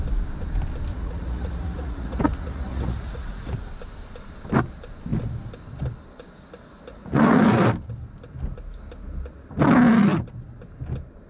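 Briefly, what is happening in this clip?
Inside a car in the rain: steady tyre and road noise on wet pavement with the windshield wipers sweeping.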